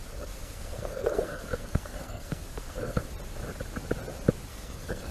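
Fishing line being pulled hand over hand up through a hole in the ice to land a pike, giving scattered short clicks and rustling over a steady low rumble.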